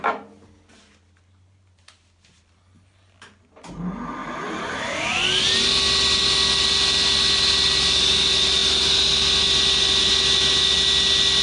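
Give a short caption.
A few knocks of wood being handled.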